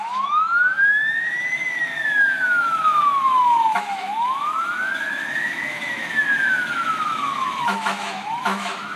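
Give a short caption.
Fire engine siren sounding a steady wail: a quick rise in pitch.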